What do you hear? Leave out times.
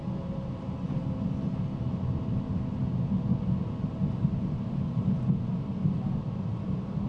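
Electric tram running along the track: a steady low rumble of wheels on rails.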